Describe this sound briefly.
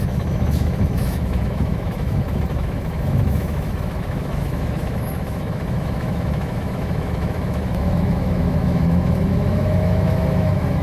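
Scania L94UB single-decker bus's nine-litre five-cylinder diesel and ZF automatic gearbox heard from inside the saloon while under way: a steady low engine rumble, with a faint whine that rises and falls a few times as the bus picks up speed and eases off.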